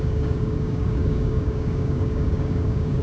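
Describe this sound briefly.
Cabin sound of a Class 450 Desiro third-rail electric multiple unit getting under way.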